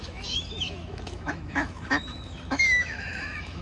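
Ducks quacking in a string of short calls, with higher gliding waterbird calls among them; the loudest call comes about three seconds in.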